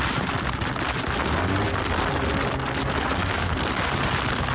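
Wind rushing over the microphone of a riding Yamaha TMAX maxi-scooter, with the scooter's engine running steadily underneath.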